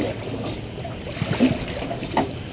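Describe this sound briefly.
Water sloshing and splashing alongside a boat's hull as a large redfish is worked into a landing net, over a low steady hum.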